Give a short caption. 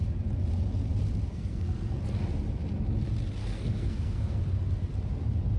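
Car cabin noise while driving through a tropical storm: a steady low rumble of wind buffeting and tyres on the wet road, with a hiss of heavy rain on the car.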